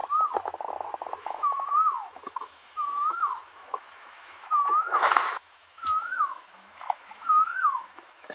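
A bird calling over and over, a short rising-then-falling note repeated about six times at a steady pace. Scattered light clicks and a brief rustle come about five seconds in.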